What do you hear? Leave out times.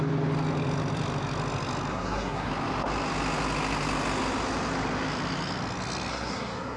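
Road traffic.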